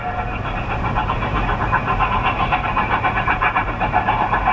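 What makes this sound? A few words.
train whistle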